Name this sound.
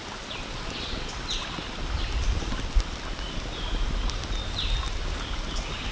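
ambience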